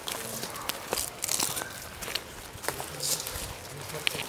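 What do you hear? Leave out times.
Footsteps crunching and crackling through dry leaf litter and twigs on a woodland floor, an irregular run of sharp crackles from people walking.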